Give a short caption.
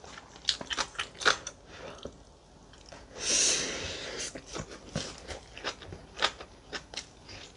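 Close-miked eating: chewing and crunching on rice, kimchi and side dishes, with many small clicks of chopsticks and spoon.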